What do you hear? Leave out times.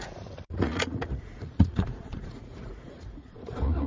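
Scattered clicks and knocks, as of car doors and keys being handled.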